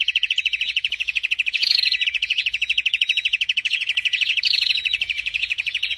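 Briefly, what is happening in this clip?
A small songbird singing a fast, even trill of high chirps.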